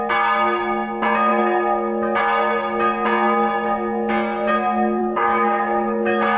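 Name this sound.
church bell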